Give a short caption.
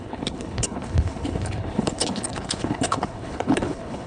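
Small metal clicks and taps of a screwdriver and bolts being worked on a motorcycle saddlebag's mounting hardware.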